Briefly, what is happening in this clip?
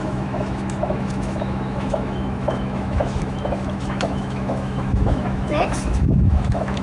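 Steady hum of a vending machine.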